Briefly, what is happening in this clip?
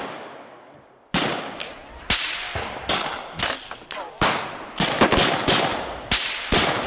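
Sustained firefight gunfire from World War II small arms: single rifle shots mixed with rapid automatic bursts, one close after another.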